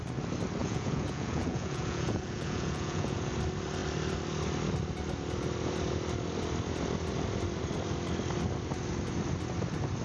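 Motorcycle engine running steadily at cruising speed, mixed with loud wind rush on the microphone.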